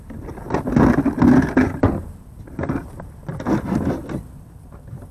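Hard plastic knocking and scraping as a fish-measuring board is handled and laid down on a plastic kayak. It comes in two clattering bursts, about half a second in and again near three and a half seconds in.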